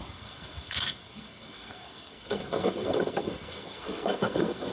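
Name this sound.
water splash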